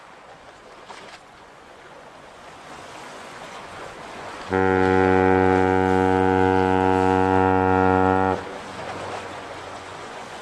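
Great Lakes freighter Philip R. Clarke's ship's horn sounding one long, low, steady blast of about four seconds, a fog signal sounded at regular intervals to warn other vessels in thick fog. Faint water lapping on the breakwater rocks is heard around it.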